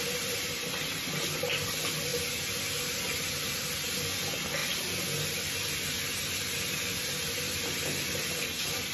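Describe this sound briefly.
Bathroom tap running steadily into a sink while a man splashes water on his face, rinsing shaving lather off between shaving passes, with a few brief splashes.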